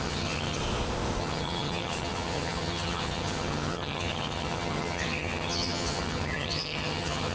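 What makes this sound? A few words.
bird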